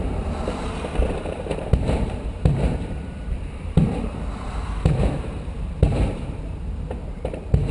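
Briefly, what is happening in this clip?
Fireworks shells bursting overhead: a dozen or more sharp booms at irregular intervals, each trailing off in a short rumble.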